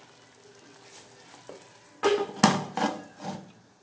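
A glass pot lid set down on a metal wok, a few loud clattering knocks with brief ringing about two seconds in, after a faint simmer.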